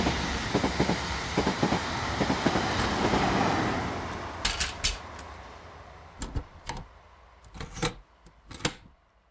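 A rushing noise with a rattle of small clicks swells and then fades away. Through the second half come a string of sharp, separate mechanical clicks, some close together in pairs.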